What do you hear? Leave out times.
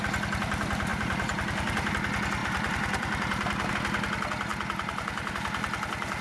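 Yanmar single-cylinder diesel engine of a Quick G1000 hand tractor running steadily under load as it works through paddy mud, a fast even chugging beat.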